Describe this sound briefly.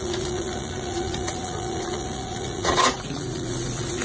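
Eggs frying in butter in a nonstick skillet, sizzling softly.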